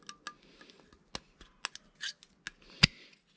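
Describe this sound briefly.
Scattered clicks and metallic clinks from a stiff throttle return spring being worked by hand onto a Lombardini engine's aluminium throttle-control cover. A few of the clinks ring briefly.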